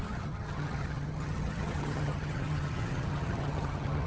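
Street traffic noise: a steady low rumble, with a vehicle engine's low hum setting in about one and a half seconds in and holding on.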